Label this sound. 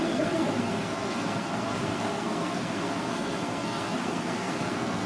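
background chatter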